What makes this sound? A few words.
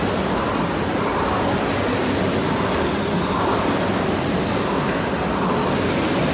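rowing machine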